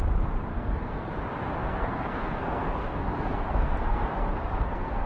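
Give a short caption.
Airbus A320-200 jet engines at takeoff thrust through the takeoff roll and lift-off.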